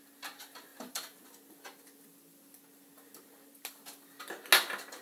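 Plastic felt-tip pens clicking and clattering on the desk as they are put down and picked up: irregular light clicks, with one sharp knock near the end.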